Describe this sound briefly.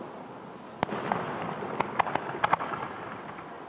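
Aerial fireworks shells bursting, heard from about a quarter mile away.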